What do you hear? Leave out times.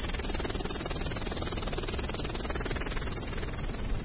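Insect stridulation for a grasshopper: short, high chirps repeating throughout.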